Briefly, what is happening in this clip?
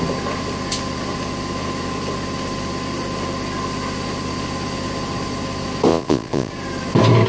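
Plastic colander and bowl knocking as rice is moved between them, over a steady kitchen hum.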